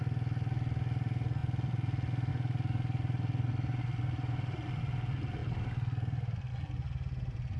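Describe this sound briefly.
Motorcycle engine running at a steady speed while riding along a dirt track, a constant low engine drone.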